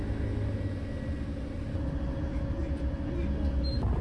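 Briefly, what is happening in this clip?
City bus running, heard from inside the cabin as a steady engine rumble and hum.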